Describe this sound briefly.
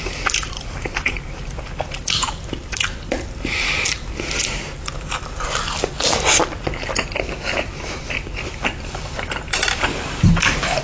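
Close-miked eating of a deep-fried battered sausage skewer dipped in syrup: crisp, crunchy bites and chewing, with irregular sharp crackles and mouth clicks.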